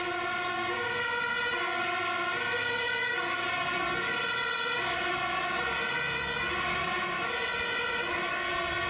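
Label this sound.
siren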